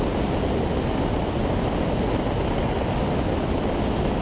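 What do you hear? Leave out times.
Steady, loud rush of wind buffeting a camera microphone mounted on the wing of a Schweizer 2-33 glider in flight.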